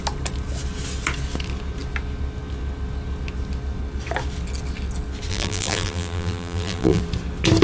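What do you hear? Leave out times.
A wet, red-dyed block of gym chalk being broken apart, squished and pressed by a gloved hand on a plastic cutting board. It gives scattered soft squishes, cracks and taps.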